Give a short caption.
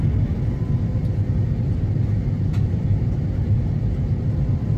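Steady low rumble of a jet airliner's engines and rushing air, heard inside the passenger cabin in flight.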